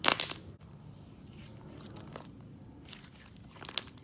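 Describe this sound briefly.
Thick, stretchy light blue slime squeezed, stretched and squished by hand, trapped air bursting out in several short crackly bubble pops.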